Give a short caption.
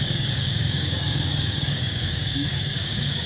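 Steady high-pitched buzz of an insect chorus, with a low rumble beneath.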